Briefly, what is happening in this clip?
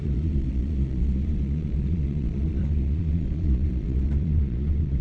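Steady low rumble of a jet airliner's cabin during descent to land: engine and airflow noise heard from inside, even in level and strongest in the low range.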